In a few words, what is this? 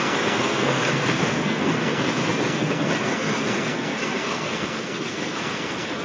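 freight train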